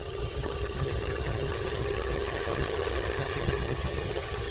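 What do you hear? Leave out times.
Chopped tomatoes sizzling as they are tipped into a hot pot of fried onions.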